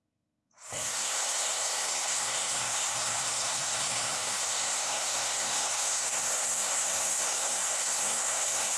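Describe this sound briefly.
Water faucet running, a stream of water splashing steadily into a sink.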